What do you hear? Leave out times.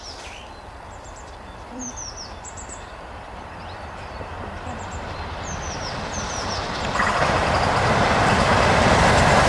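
BR Britannia Class 4-6-2 steam locomotive no. 70013 passing at speed with its train of carriages.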